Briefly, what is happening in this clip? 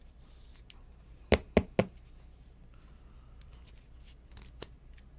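Hands handling trading-card packaging.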